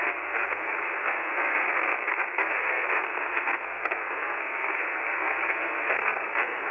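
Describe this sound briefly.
HF ham transceiver receiving an open single-sideband voice channel on the 40-metre band: steady band-noise hiss squeezed into the narrow voice passband, flecked with static crackles, which the operator puts down to a lightning storm somewhere close by.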